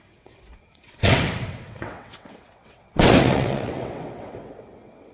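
Two firecracker bangs about two seconds apart, the second louder, each trailing off in a fading echo.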